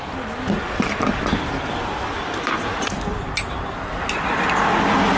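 Scattered sharp clinks and knocks, about nine in all: a metal spoon and a glass jar of green tangerine preserve knocking against each other and against a plastic cup of ice.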